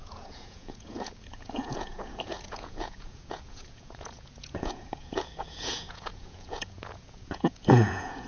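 A person chewing and biting food close to the microphone, with many short wet clicks of the mouth. A brief voiced sound comes near the end.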